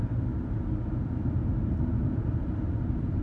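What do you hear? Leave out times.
Steady low rumble of a car cruising at highway speed: tyre and road noise heard from inside the cabin.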